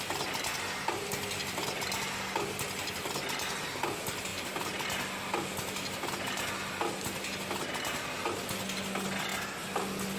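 Screw-feeder weighing and vertical form-fill-seal packing machine running: a steady mechanical hum and rattle, with a sharp clack about every one and a half seconds as it cycles.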